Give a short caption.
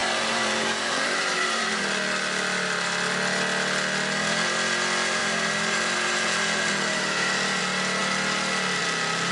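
Motorcycle engine running and revving, its pitch wavering up and down.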